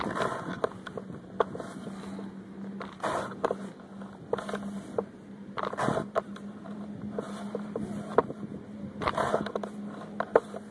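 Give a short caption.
Digging tool cutting into lawn turf and soil, with irregular crunches, scrapes and sharp clicks as a plug is cut and dirt is lifted out. A steady low hum runs underneath.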